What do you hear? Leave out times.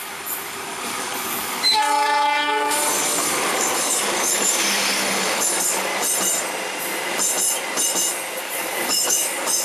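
A passing Gajayana express train.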